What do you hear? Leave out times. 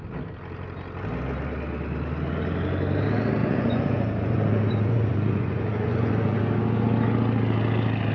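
Ford F350's 7.3 Powerstroke turbo-diesel V8 pulling under load as the truck camper crawls up a steep rock ledge.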